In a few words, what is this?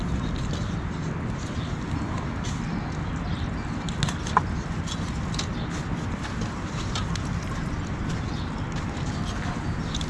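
animal bells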